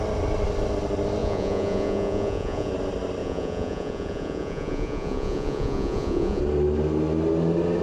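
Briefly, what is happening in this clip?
2002 Suzuki GSX-R600's inline-four engine at low speed.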